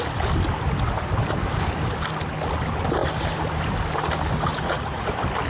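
Wind buffeting the microphone over choppy water lapping and splashing around a stand-up paddleboard, with a louder splash about two and a half seconds in.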